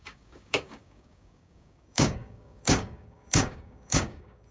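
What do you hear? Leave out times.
Claw hammer striking a steel pin punch set on the garden scissors' pivot in a vise.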